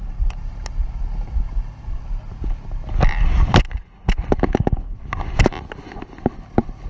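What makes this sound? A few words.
boat motor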